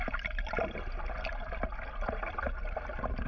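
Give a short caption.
Underwater pool audio: a steady muffled churn and bubbling of water stirred by a swimmer's kicks and strokes, with a few sharp clicks.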